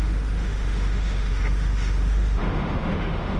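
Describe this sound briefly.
4x4 expedition trucks driving past on a dirt track, engines giving a steady low rumble with tyre noise.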